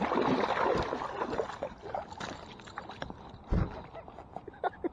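Water splashing as a hooked bass thrashes at the surface beside a kayak, loudest in the first two seconds. Scattered small splashes and clicks follow, with a single dull knock near the end.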